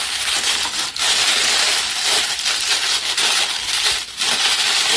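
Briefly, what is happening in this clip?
Thin paper wrapping crinkling and rustling as it is pulled out of a box and unfolded by hand, the handling going on without a break.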